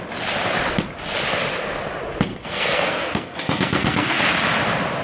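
Gunfire from the firing line: separate single shots about a second apart, then a short rapid burst of automatic fire about three and a half seconds in. A steady rushing noise runs between the shots.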